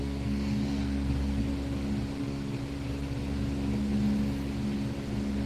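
Steady hum of an electric fan and air conditioner running, with a few constant low tones under an even whir.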